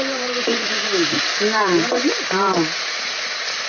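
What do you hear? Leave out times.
Trout pieces frying in oil in an iron kadai, with a steady sizzle. A metal spatula stirs and turns them, clinking against the pan a few times.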